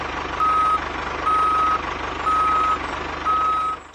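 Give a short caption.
Steady tractor engine sound running.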